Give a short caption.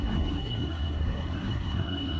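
Jet airliner's engines heard from inside the cabin during the climb just after takeoff: a steady low roar with a steady high whine over it.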